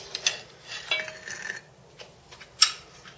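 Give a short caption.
Metal clinks and knocks as a steel variable speed drive pulley, its needle bearing just pressed in, is freed from a cast-iron bench vise and lifted out.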